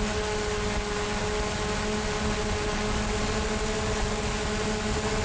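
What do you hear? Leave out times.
DJI Mavic quadcopter's motors and propellers humming steadily in flight: a constant hum of several fixed tones over a hiss, holding the same pitch throughout.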